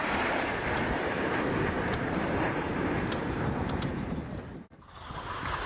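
Jet roar from the Red Arrows' BAE Hawk T1 jets flying their display overhead, heard through a phone microphone. The sound briefly cuts out about four and a half seconds in and then returns.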